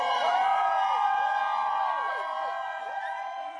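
A crowd of guests cheering and whooping, many voices overlapping in rising and falling shouts, easing off toward the end.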